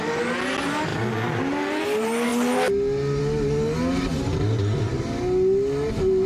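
Tuned race car engine under hard acceleration, its revs climbing steadily and then dropping back at gear changes late in the run. It is heard from inside the car's cabin.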